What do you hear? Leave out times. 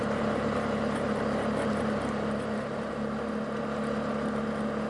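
A vehicle engine running at a steady, unchanging pitch while the vehicle rolls slowly along a paved road.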